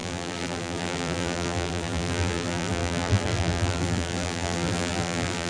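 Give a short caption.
Sea waves breaking and washing over shoreline rocks.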